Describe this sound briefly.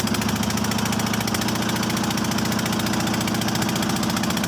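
Wooden fishing boat's engine running steadily while the boat is under way, a constant low drone.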